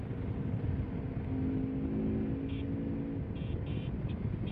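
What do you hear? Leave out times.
Bajaj Pulsar RS200's single-cylinder engine running at road speed, its pitch stepping down and up a few times with the throttle, over wind and road rumble.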